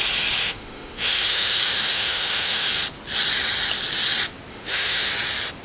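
Aerosol spray can hissing through a thin extension straw in four short bursts, the second and third the longest.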